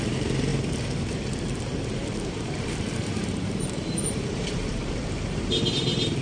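Street traffic: vehicle engines running and road noise in a steady rumble, with a brief shrill high tone near the end.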